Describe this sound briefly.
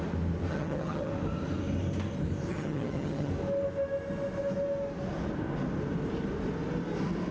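Ride inside a ČKD Tatra KT8D5R.N2 articulated tram under way: steady rumble of wheels on rails with clicks over rail joints.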